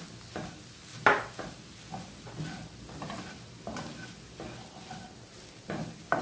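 Wooden spatula stirring and scraping minced meat around a nonstick frying pan in irregular strokes, a few sharper than the rest, over a faint sizzle of the meat frying.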